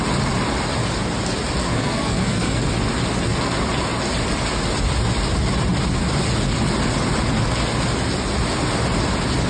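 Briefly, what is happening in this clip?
Heavy rain pouring down in strong, gusty wind: a steady rushing hiss.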